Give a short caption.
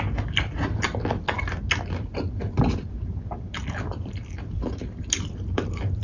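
Close-miked chewing and mouth sounds of someone eating rice and beef rendang by hand.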